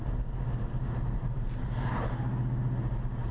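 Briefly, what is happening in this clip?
2006 Dodge Charger's 5.7-litre Hemi V8 cruising at a steady speed, a steady low engine drone heard from inside the cabin.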